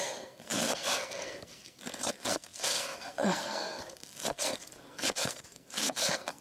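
A thick, heavy kitchen knife chopping onion finely on a board: quick, irregular crunching cuts that knock through to the board.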